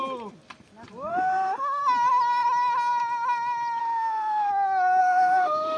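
An animal's long wailing calls: one fades out at the start; after a short break another rises, holds for about four seconds while slowly sinking in pitch, and a third rises near the end.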